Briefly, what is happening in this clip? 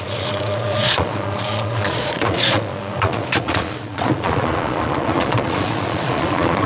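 Processing machinery clattering with frequent sharp clicks and knocks.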